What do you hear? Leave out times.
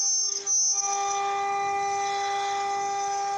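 CNC router spindle cutting aluminium-plastic composite panel: a steady, high-pitched whine of several even tones.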